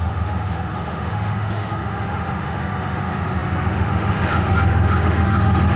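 Two GE ES44AC Gevo diesel-electric locomotives with V12 engines running under power, a deep rumble growing steadily louder as the train approaches at track speed.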